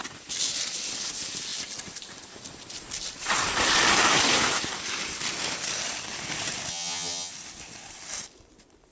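Skis hissing and swishing through soft powder snow, growing to a loud rush about halfway through during a turn, then easing off and falling almost quiet near the end as the skiers slow.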